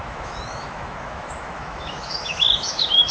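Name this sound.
songbird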